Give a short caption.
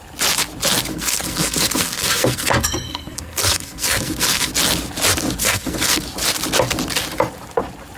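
A knife cutting through a head of cabbage on a wooden cutting board.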